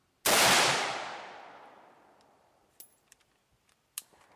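A single rifle shot from an AR-15 with an 18-inch mid-length gas system and an A2 birdcage flash hider, about half a second in, with a long echoing decay. A few light clicks follow near the end.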